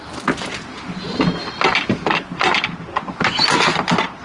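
Irregular clicks and knocks of a wheeled portable inverter generator being rolled over concrete and set down, its plastic case and telescoping handle clattering.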